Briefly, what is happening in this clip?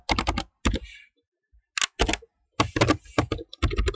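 Computer keyboard typing.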